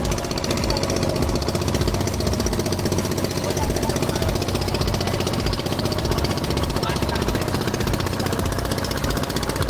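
Motorboat engine running steadily under way, a rapid, even chugging.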